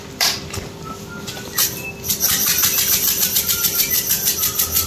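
A single sharp click, then about two seconds in a fast, even run of light clicking taps, about six a second, from kitchen utensils at work.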